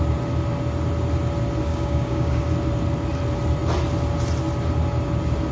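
Floor-standing air-conditioning unit running: a steady low rumble with a constant hum over it. Plastic bags crinkle briefly about three and a half seconds in.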